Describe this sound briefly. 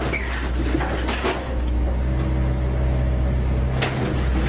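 CAT 304E CR mini excavator's diesel engine running steadily, its pitch and level shifting as the hydraulics take load, while the steel bucket scrapes and knocks through broken concrete and brick rubble with repeated cracks and clatters of falling debris.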